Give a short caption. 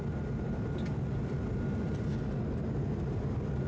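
Steady cabin noise inside an Airbus A220-300 with Pratt & Whitney PW1500G geared turbofans: a continuous low drone with a faint steady whine above it.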